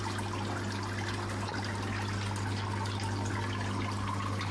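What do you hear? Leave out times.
Water trickling and splashing steadily into a raised garden koi pond, over a steady low hum.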